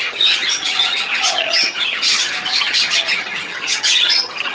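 Small birds chirping and squawking, many short high calls overlapping without a break.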